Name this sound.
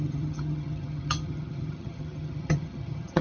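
motorcycle fork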